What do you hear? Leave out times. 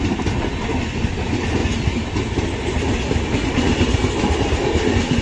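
Passenger train hauled by a WAP-7 electric locomotive running along the track.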